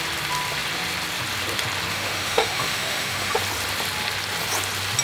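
Marinated beef and vegetables sizzling steadily on a hot grill pan over a portable gas stove, with a few light clicks.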